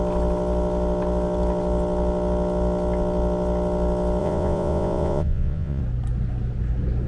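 Espresso machine pump humming as it pulls a shot, a steady buzz with a low pulsing throb, then cutting off sharply about five seconds in. A lower, quieter hum continues afterwards.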